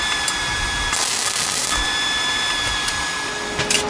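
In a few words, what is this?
welder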